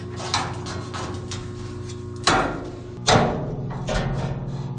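Clamps being put on sheet-metal truck-bed panels: a handful of sharp metal clanks and clicks, the two loudest about halfway through, over a steady low hum.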